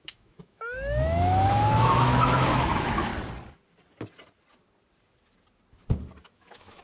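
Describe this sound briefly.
Light clicks and taps of a plastic toy police car and figure being handled.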